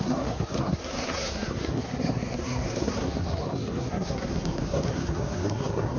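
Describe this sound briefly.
Longboard's urethane wheels rolling fast over rough asphalt, a steady road rumble mixed with wind noise on the microphone.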